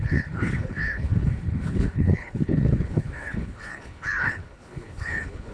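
Crows cawing repeatedly in short calls, over an uneven low rumble.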